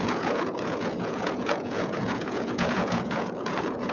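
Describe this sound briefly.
Many fireworks going off at once across a city: a continuous rolling rumble of bangs and crackles, with no single burst standing out.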